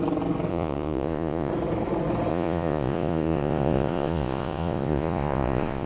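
Helicopter flying overhead, its rotor beat steady and gradually fading as it moves away.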